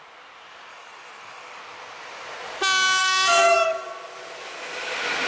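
ET22 electric locomotive sounding its horn once for about a second, just past the middle: the Rp1 'attention' signal given on approach. Before the horn the train's noise grows as it nears; after it the container wagons roll past with rising wheel and rail noise.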